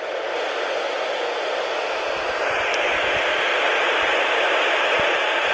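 VHF radio receiver hissing with static from its speaker, a steady even rush with no signal on it. A few soft low thumps sound under it.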